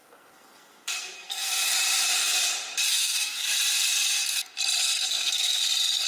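Chain hoist ratcheting and rattling as it takes up the load on the lifting slings. It comes in three runs of a second or two each, with short breaks, and fades out near the end.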